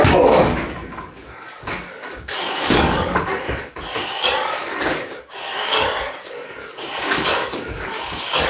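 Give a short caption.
Kicks landing on a heavy punching bag.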